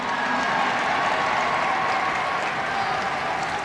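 Large outdoor crowd applauding steadily.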